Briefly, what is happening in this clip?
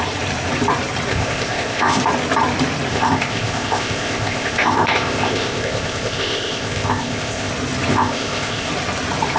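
Spinach and hilsa fish curry simmering in a wok on medium heat, a steady bubbling hiss with frequent small pops, while a wooden spatula stirs through the greens.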